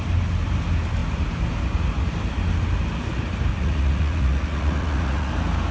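Steady low hum of a heavy diesel engine idling, with road traffic noise.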